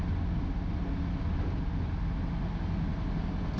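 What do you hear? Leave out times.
Semi truck's engine and road noise heard from inside the cab while driving: a steady low rumble.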